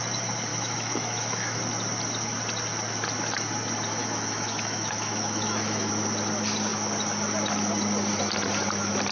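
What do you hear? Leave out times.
Steady high-pitched chorus of insects, crickets or similar, chirring without a break, with a handful of sharp clicks scattered through it, some in quick clusters.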